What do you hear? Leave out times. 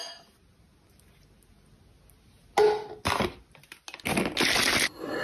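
Food-preparation sounds in short, loud bursts.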